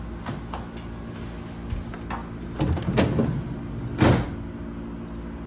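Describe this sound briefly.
A small under-counter fridge being opened and handled: light clicks and rattles from its door and plastic bins.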